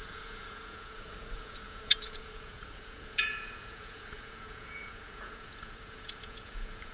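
Metal climbing hardware clicking and clinking a few times, the clink about halfway through ringing briefly, over a faint steady hum and low wind rumble on the microphone.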